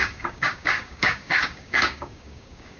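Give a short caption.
Mail being pushed through a door's letterbox slot as a cat paws at it.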